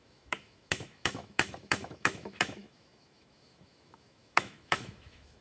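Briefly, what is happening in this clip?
Hammer blows on a frame of wooden poles.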